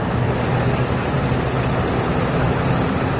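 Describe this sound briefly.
Tow truck engine running steadily: a continuous low drone, with road traffic noise.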